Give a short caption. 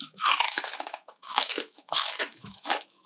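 Close-up biting and chewing of crispy fried pork.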